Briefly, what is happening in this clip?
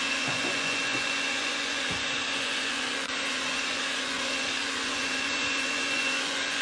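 Electric hand mixer running steadily, its beaters whipping heavy cream and melted chocolate in a glass bowl.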